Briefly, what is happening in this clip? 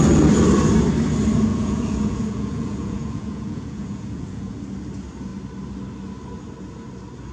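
Engine noise of motor vehicles going past.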